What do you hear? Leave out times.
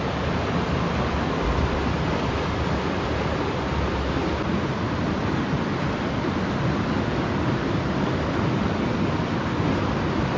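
River water rushing steadily over rocks and small rapids.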